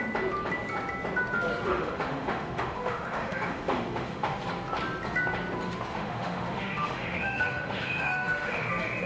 Stare Miasto, Kraków, Polska - An offer he can't refuse
Small tune boxes at a Cracow souvenir stand.
Krakow, Poland, 27 June 2014, ~13:00